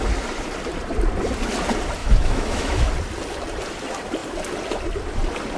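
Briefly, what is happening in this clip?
Lakeshore ambience of water lapping and wind.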